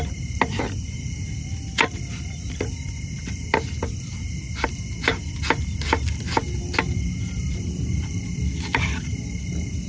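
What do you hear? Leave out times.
Knife chopping cabbage and onion on a wooden cutting board.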